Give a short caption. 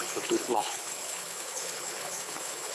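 Steady high-pitched insect drone in the forest, with a few short squeaky calls from pig-tailed macaques.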